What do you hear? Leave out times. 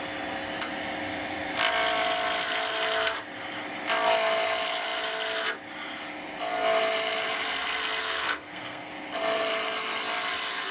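Wood lathe running with a steady hum while a hand-held turning tool cuts a spinning segmented padauk-and-cherry pen blank.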